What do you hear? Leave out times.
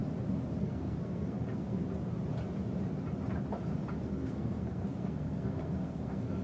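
Steady low rumble of background room noise with a few faint, scattered clicks.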